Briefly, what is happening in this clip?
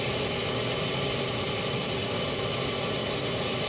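The burner's combustion-air blower runs with a steady rushing noise.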